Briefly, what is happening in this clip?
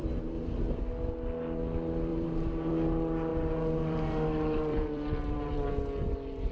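An engine passing by: several steady tones that slide down in pitch as it goes past, over heavy wind buffeting the microphone.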